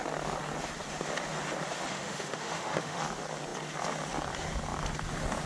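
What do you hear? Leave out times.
Skis sliding over packed, groomed snow: a steady scraping hiss.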